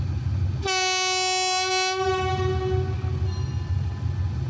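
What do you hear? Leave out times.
A State Railway of Thailand GEK-class diesel-electric locomotive idles at the platform with a steady low hum.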